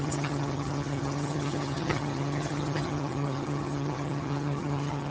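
Potato, cluster-bean and prawn curry simmering and bubbling in a nonstick pan, a steady sound with a low steady hum underneath and a few light clicks of a utensil against the pan.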